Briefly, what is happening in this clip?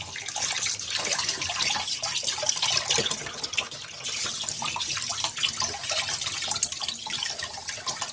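Kitchen tap running and splashing into a stainless-steel sink and a plastic tub while raw chicken pieces are rubbed and rinsed by hand.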